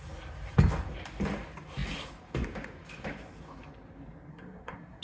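Footsteps on a bare floor, about five steps at a walking pace, the first the heaviest. Near the end there is a short high beep, typical of a handheld laser distance measurer taking a reading.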